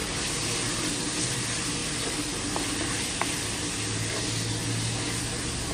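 Sliced pork sizzling in hot oil as it is stir-fried in a pot, a steady frying hiss with the stirring of a wooden spoon and a couple of light clicks about two and a half seconds in.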